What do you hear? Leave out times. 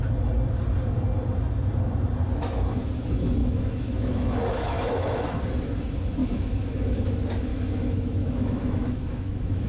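GTW 2/6 diesel multiple unit running at speed, heard from the driver's cab: a steady drone from its diesel engines over the rumble of wheels on rail. It is broken by a few brief louder rushes of track noise.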